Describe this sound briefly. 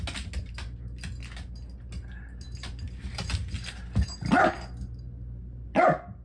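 Two dogs playing: claws click and skitter on a wooden floor.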